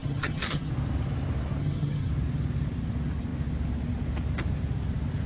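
Steady low rumble of a motor vehicle's engine running, with two short sharp clicks about half a second in.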